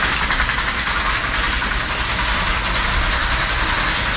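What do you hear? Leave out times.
Hay bale elevator and overhead hayloft chain conveyor running: a steady rattling clatter of chain on steel track, with a low hum underneath.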